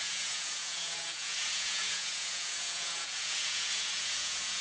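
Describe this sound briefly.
INGCO angle grinder with a sanding disc shaping a wooden hammer handle.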